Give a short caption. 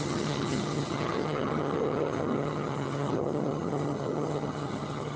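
Recorded storm of heavy rain, a steady dense rush played at full volume through the BenQ GV30 projector's built-in 2.1-channel speakers and subwoofer.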